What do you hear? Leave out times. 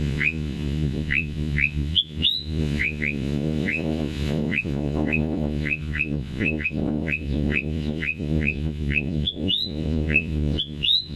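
Male ruby-throated bulbul (kutilang emas) calling over and over.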